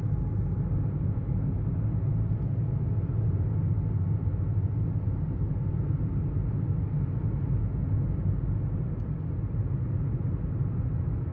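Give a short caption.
Steady road noise of a car being driven on the road, a continuous low rumble of engine and tyres.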